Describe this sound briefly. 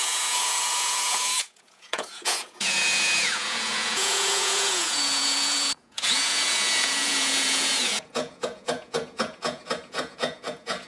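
Power drill running in several long bursts, its motor whine shifting and dropping in pitch as it bites, after a few scattered knocks.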